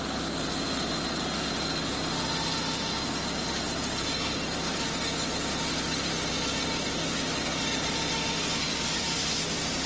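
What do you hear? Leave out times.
Portable band sawmill running steadily under load as its band blade cuts across a bundle of upright log sections, slicing off wood cookies.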